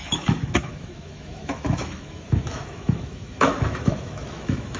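Stunt scooter on concrete: irregular sharp clacks and low thuds as the deck and wheels hit and roll over the ground. A loud clack comes right at the start and another strong one about three and a half seconds in.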